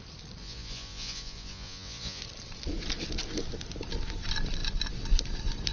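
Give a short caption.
Small fire of dry sagebrush and tumbleweed crackling, with many scattered sharp pops and snaps.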